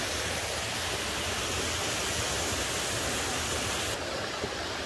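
Steady rush of flowing water, a mountain stream or cascade, an even hiss with no pitch. About four seconds in, its higher part suddenly thins out.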